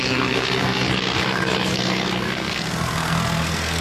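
Piston engine and propeller of a vintage Stampe SV-4 biplane flying overhead at a steady drone. Its note drops a little a bit past halfway through.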